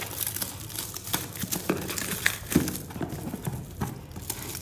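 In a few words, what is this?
plastic wrap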